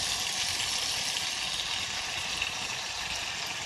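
Butter melting and sizzling steadily in a small saucepan on an electric hot plate.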